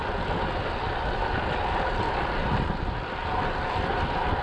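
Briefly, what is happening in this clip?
Wind rushing over the microphone of an action camera on a moving road bike, with tyre noise on asphalt.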